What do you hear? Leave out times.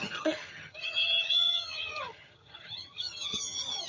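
A cat meowing: four drawn-out meows.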